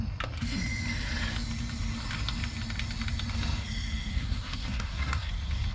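Aerosol can of PB Blaster penetrating oil spraying through its straw into a spark plug hole in a steady hiss, starting about half a second in and stopping near the end. It is soaking the rusted cylinders of a seized engine. A steady low rumble runs underneath.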